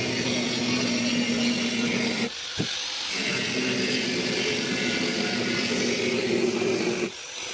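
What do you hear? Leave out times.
Handheld angle grinder running against a steel sheet, a loud steady high-pitched whine with two brief dips.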